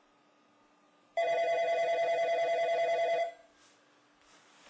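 Wall-mounted corded telephone ringing once, starting about one and a half seconds in: a loud, fast-warbling trill lasting about two seconds.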